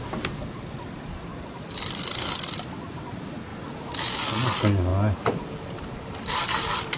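Spinning fishing reel cranked in three short bursts, its gears whirring, as a hooked fish is reeled in.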